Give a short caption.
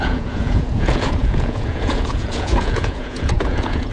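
Wind buffeting the microphone of a camera on a mountain bike ridden at race pace, with scattered sharp clicks and rattles from the bike over rough ground.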